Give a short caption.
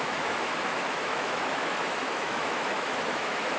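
Steady rushing of creek water spilling over a low stone dam into the pool below.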